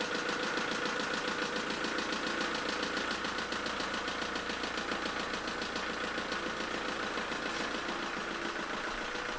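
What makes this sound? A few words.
tractor engine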